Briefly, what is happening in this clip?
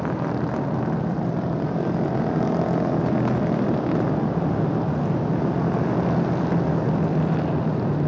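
Road-racing motorcycles running at speed on a circuit, many engines overlapping in a loud, steady drone.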